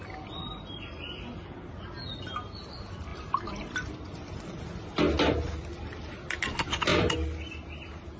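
Arak poured from a steel jigger into a glass mixing glass, faint, with birds chirping. Then, from about four and a half seconds in, a few sharp clinks and knocks as the metal jigger and glass are handled and set down on a table, the loudest near the end.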